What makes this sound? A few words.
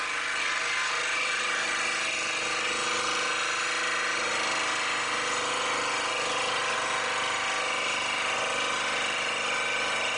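scroll saw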